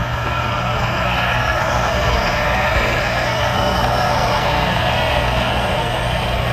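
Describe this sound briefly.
HO scale model freight train running across a bridge.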